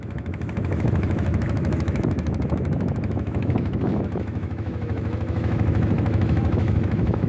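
Engine of a small open boat running steadily while under way, a fast, even beat.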